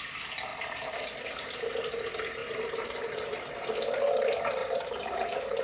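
Water pouring in a steady stream from a pitcher into the empty square plastic jar of a Blendtec blender.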